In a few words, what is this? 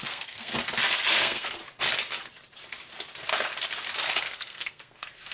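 paper tearing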